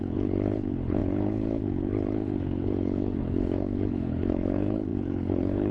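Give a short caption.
Thumpstar 140cc pit bike's single-cylinder four-stroke engine revving under way while the bike is held up in a wheelie. The pitch repeatedly rises and drops back in quick surges as the throttle is worked on and off.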